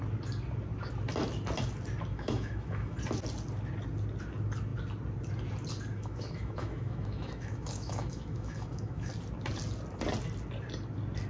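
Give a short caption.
Wet, sticky eating sounds of rice and curry being eaten by hand: chewing, lip smacks and squelches, with scattered sharp clicks.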